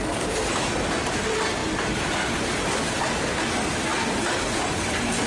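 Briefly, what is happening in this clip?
Freight train of covered hopper cars rolling past, a loud, steady noise of steel wheels running on the rails.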